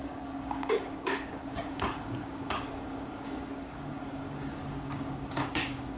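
Handling noise from a quadcopter frame: scattered light clicks and taps, about ten in all, over a steady low electrical hum, with a second, lower hum joining about four seconds in. The motors are not running; the flight controller is disarmed.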